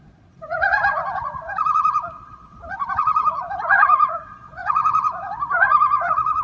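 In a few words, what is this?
loon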